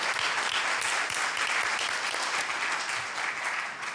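Audience applauding, a dense patter of hand claps that gradually dies away toward the end.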